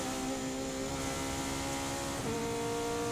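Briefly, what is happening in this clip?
Subaru BRZ race car's short-stroke two-litre flat-four boxer engine at speed, heard from inside the cabin: its pitch climbs slowly and steps down a few times at gear changes as the car accelerates hard.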